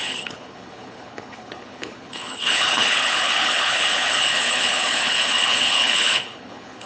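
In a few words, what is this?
cordless drill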